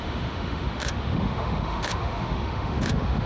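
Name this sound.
road traffic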